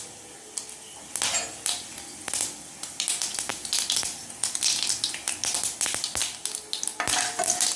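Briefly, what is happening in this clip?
Mustard seeds popping in hot oil in a frying pan.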